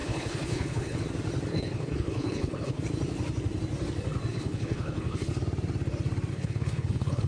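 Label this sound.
motorbike engine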